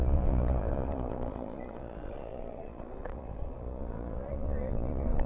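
Small motorbikes riding along a paved path, their motors giving a faint hum that slowly rises in pitch, under steady wind rumble on the microphone. A short laugh comes right at the start.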